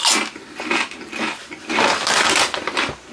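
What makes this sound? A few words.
chewing crisps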